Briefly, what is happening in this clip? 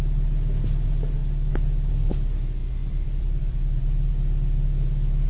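Chevrolet Cruze engine idling, heard inside the cabin as a steady low drone.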